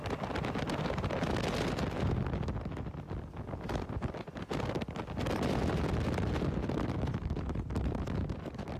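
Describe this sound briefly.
Twin Honda BF225 V6 four-stroke outboards running at speed under a planing boat, with rushing water and heavy wind buffeting on the microphone that rises and falls in gusts.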